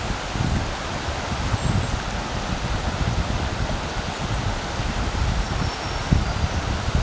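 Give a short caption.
Shallow rocky creek running over a riffle, a steady rush of water.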